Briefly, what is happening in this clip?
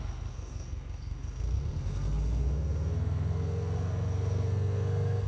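Subaru Impreza WRX STi's turbocharged flat-four engine idling with an uneven beat at the exhaust.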